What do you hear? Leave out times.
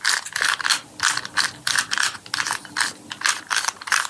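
A 2x2 speed cube being turned rapidly by hand.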